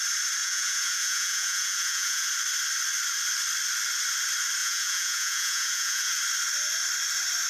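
Steady FM inter-station static hiss from the LG DM5660K mini hi-fi's tweeter, tuned with no antenna connected. It shows the amplifier is playing without shutting down into protect. The hiss cuts off suddenly near the end as a front-panel button is pressed to retune.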